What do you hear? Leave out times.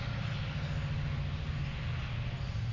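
A rescue fire truck's engine idling, a steady low rumble that holds even throughout.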